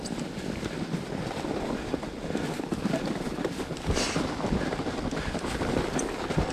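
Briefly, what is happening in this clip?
Mountain bike riding over a snow-covered trail: steady wind noise on the microphone, with tyres running through the snow and irregular low thumps as the bike jolts over bumps.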